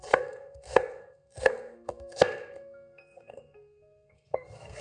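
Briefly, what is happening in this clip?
Chef's knife dicing peeled potato on a wooden cutting board.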